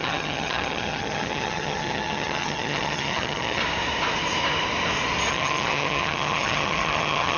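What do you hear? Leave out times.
Electric train running past and accelerating.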